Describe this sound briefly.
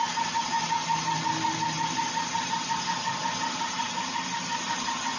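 Sawmill machinery running with a steady high whine and hiss.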